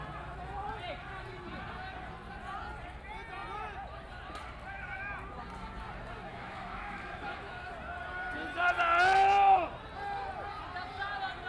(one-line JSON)
{"title": "中正區梅花里, Taipei City - Government dispatched riot police", "date": "2014-03-24 06:07:00", "description": "government dispatched police to deal with students, Protest, University students gathered to protest the government, Occupied Executive Yuan\nRiot police in violent protests expelled students, All people with a strong jet of water rushed, Riot police used tear gas to attack people and students", "latitude": "25.05", "longitude": "121.52", "altitude": "15", "timezone": "Asia/Taipei"}